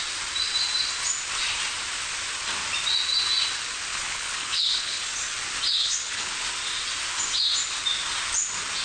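Birds giving a series of short, high chirps, one every second or so, over a steady outdoor hiss.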